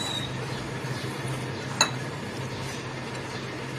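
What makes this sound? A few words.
glass bowl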